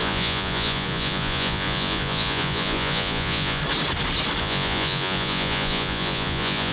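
1910 Swedish-built E2 steam locomotive under way, giving a steady running rumble with a constant thin high whine above it.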